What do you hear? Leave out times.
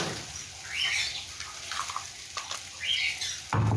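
Fried rice being stir-fried in a steel wok: a metal spatula scrapes and knocks against the pan.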